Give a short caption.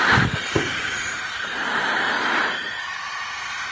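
Footsteps crunching on the gravel floor of an old railway tunnel over a steady hiss, with a few short knocks scattered through.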